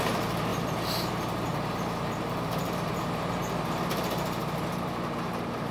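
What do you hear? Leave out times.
Cabin noise of a 2002 Blue Bird CS transit bus: its Cummins ISC diesel engine running steadily under a wash of road and interior noise, with scattered rattles and clicks and two brief high squeaks.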